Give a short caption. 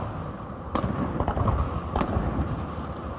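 Aerial firework shells bursting in a professional display: many sharp bangs in irregular quick succession over a continuous low rumble.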